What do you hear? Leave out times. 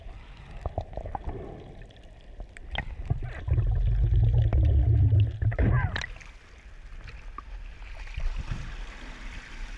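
Seawater sloshing and splashing around a camera as it dips between the surface and underwater, with muffled bubbling and scattered sharp knocks.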